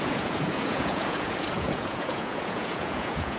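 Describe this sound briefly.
River rapids rushing.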